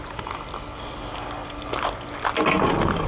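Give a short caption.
Wet glass-topped metal patio table being flipped upright and set down on a concrete deck.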